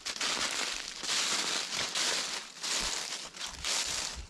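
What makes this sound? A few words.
footsteps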